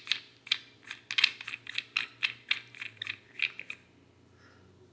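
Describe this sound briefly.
Wooden hex nut being spun by hand along the threads of a CNC-cut wooden bolt.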